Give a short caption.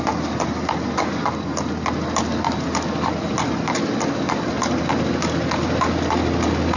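Shod hooves of a Thoroughbred horse clip-clopping on pavement at a steady walk, with an even rhythm of sharp hoofbeats.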